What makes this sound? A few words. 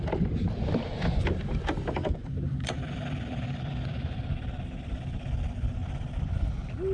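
boat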